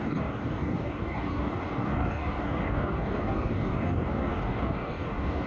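Jet engines of a Boeing 787-8 (GEnx-1B turbofans) rolling out on the runway after landing: a steady low rumble with a steady drone running through it.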